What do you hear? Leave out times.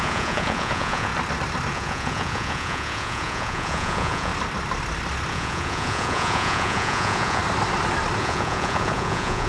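Cat D6N bulldozer's diesel engine running steadily under working load.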